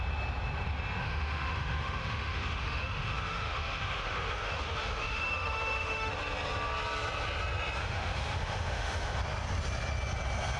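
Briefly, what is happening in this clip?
Boeing 757-200's twin jet engines spooling up to takeoff thrust.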